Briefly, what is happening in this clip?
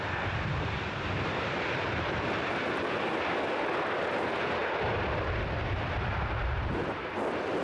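Ryanair Boeing 737-800's CFM56 turbofan engines spooling up to takeoff thrust.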